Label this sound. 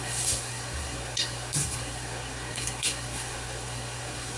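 handling noise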